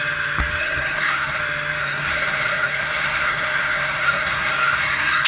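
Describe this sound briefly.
Ski-Doo MX Z 670 snowmobile's two-stroke engine running steadily at speed through an aftermarket Walker exhaust can, its pitch rising and dipping a little with the throttle. A few sharp knocks cut through.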